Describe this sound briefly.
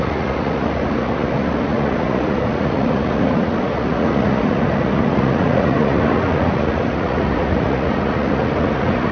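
Jet airliner engines running with a loud, steady noise.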